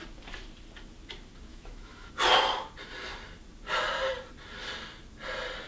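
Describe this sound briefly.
Hard, loud breathing of a lifter straining through heavy log snatch reps.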